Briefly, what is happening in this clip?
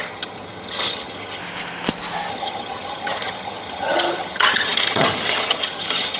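Irregular clicks and light clattering knocks of hardware being handled, as a mouse is plugged into a Siemens KTP900 Basic touch panel and its cables are moved about, with a faint steady hum underneath.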